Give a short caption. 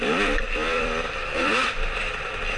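Dirt bike engine heard from the rider's own machine, revving up and falling back again and again as it rides a rough trail, with frequent knocks and clatter from the bumps.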